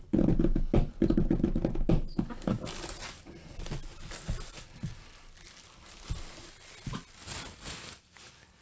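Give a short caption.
A cardboard jersey box being handled.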